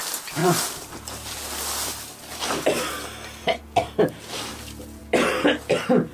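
A man coughing and clearing his throat in several short, sharp fits.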